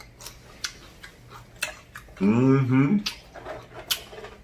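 Close-miked chewing: sparse wet mouth clicks and lip smacks, with a short hummed "mmm" of enjoyment about halfway through.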